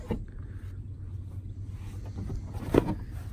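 Low wind and handling rumble on an outdoor phone microphone, with a small click just after the start and one sharp knock about two and a half seconds in.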